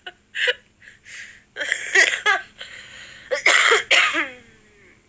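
A woman coughing in two loud fits, the first about one and a half seconds in and a louder one about three and a half seconds in, the last cough trailing off in a falling voiced sound.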